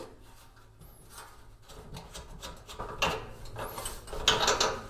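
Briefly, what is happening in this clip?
Metal clicks and scrapes of tongue-and-groove pliers and a wrench working a stove's gas inlet fitting as the flexible gas line's nut is loosened.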